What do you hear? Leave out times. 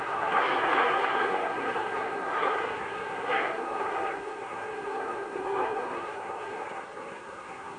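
Sikorsky S-76C twin-turbine helicopter taking off and flying past, its rotors beating steadily.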